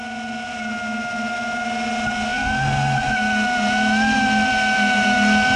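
A 3-inch FPV quadcopter's motors and propellers whining steadily. The whine fades in and grows louder, and its pitch wavers slightly now and then as the throttle shifts.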